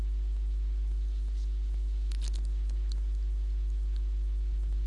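Steady low electrical hum in the recording, with a few faint clicks about two and a half seconds in.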